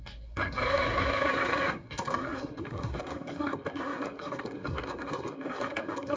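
Cricut cutting machine cutting out a sheet of printed stickers: its motors whir in short, uneven moves as the blade carriage and mat rollers trace the shapes. The whir starts loud about half a second in and eases after a second or so into a busier stuttering.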